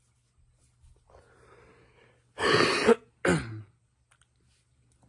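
A young man, sick with COVID, coughing twice in quick succession about two and a half seconds in. The second cough is shorter and trails off lower in pitch.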